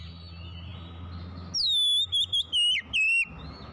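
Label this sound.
magpie-robin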